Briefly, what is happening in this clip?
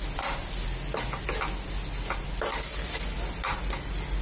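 A wooden spatula stirs mint paste, onion and melting butter in a non-stick kadai, giving irregular scrapes and knocks against the pan over a light sizzle of frying.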